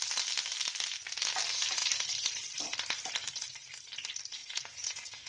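Fresh curry leaves sizzling and crackling as they hit hot mustard oil with tempering spices and whole dry red chillies, stirred with a wooden spatula. The sizzle is loudest for the first two and a half seconds, then settles to a lower crackle.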